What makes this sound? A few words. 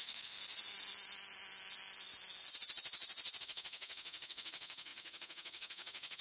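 cicada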